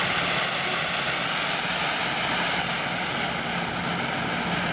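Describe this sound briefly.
Tomahawk rocket fountain firework.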